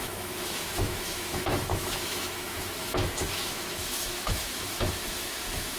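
Hands mixing and kneading rice-flour dough in a stainless steel bowl, with about six sharp knocks of the metal bowl against the steel sink, the loudest about three seconds in.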